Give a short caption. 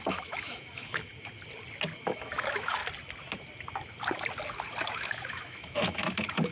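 Gill net with sardines being hauled by hand over the side of a small boat: water splashing and dripping off the mesh.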